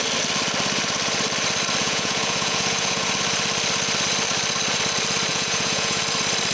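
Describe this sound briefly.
Small air-cooled single-cylinder go-kart engine running steadily, loud and continuous.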